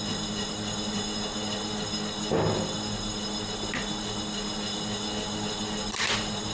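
Light knocks and a click of small wooden pieces being handled and fitted together on a workbench, the loudest a quick double knock near the end, over a steady hum.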